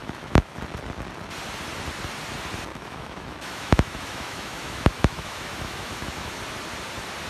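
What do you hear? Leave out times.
Metro train running through a tunnel: a steady rushing rumble of wheels on rail, broken by sharp clacks at irregular intervals, sometimes two close together.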